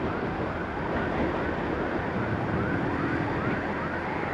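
Emergency siren sounding in quick rising sweeps, about two a second, over steady wind and tyre noise from a motorcycle riding on a wet road.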